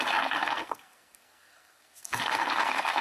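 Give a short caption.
Two long draws on a hookah, the water in the base bubbling through each pull, with a short quiet gap between them. The hookah is not pulling as well as it should.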